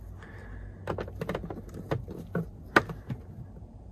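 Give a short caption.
Plastic fuse box cover on the lower dash panel being fitted back into place: a run of light plastic clicks and taps.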